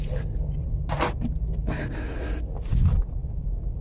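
Plastic containers being handled on a wooden turntable: a clear plastic tub is slid away with short scrapes and rustles, and a plastic mesh pot is set down with a knock about three seconds in, over a steady low rumble.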